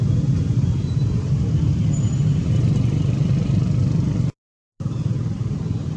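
A steady low motor-like rumble, with a few faint thin high chirps over it. The sound cuts out completely for about half a second about four and a half seconds in.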